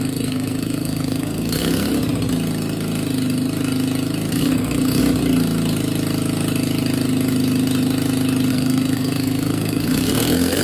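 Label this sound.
pit bike engine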